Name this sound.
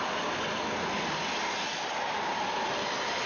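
passenger train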